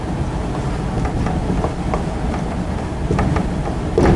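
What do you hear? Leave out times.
Marker writing on a whiteboard: short scratching strokes and light taps over a steady low hum.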